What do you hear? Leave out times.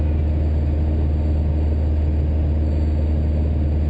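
Steady drone of a Socata TB-9 Tampico's four-cylinder Lycoming piston engine and propeller in cruise, heard from inside the cabin.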